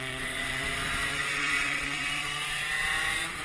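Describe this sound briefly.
Small moped engine under way, recorded from the rider's seat.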